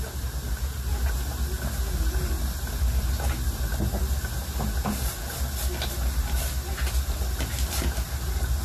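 Scattered small clicks and taps of felt-tip pen caps being pulled off and snapped on and pens being handled, over a low steady hum.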